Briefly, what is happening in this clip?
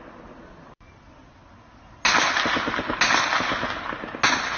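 Gunfire during an armed tribal clash.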